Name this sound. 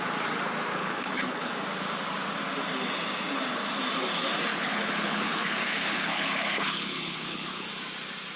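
background noise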